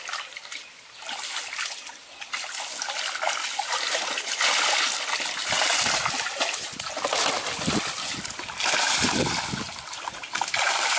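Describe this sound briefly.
Shallow muddy pond water splashing and sloshing in irregular bursts as a wading man gropes and grabs for fish with his hands.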